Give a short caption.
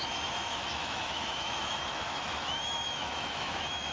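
Basketball game heard from the stands: a steady wash of crowd noise with short high squeaks of players' shoes on the court and a ball bouncing.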